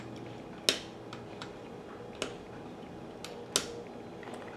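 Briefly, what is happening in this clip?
Flush cutters snipping the trimmed leads of newly soldered capacitors on a circuit board: a string of sharp, irregularly spaced snips, four of them louder than the rest.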